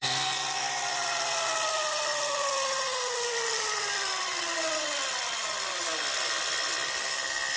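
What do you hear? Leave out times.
Milling machine's end mill cutting an aluminium block under coolant: a steady, loud machining noise with the spindle's whine.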